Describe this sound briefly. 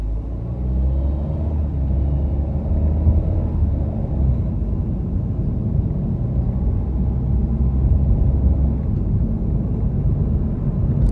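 Car moving off and driving through city traffic, heard from inside the cabin: a steady low engine and road rumble.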